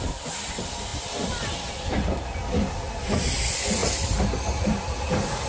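Somerset & Dorset Joint Railway 7F 2-8-0 steam locomotive No. 53809 moving off slowly, its exhaust chuffing in a steady beat about twice a second. Loud bursts of steam hiss come about half a second in and again around the middle.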